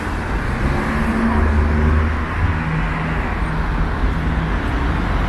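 Street traffic: car engines running close by with a steady low hum and the noise of passing vehicles.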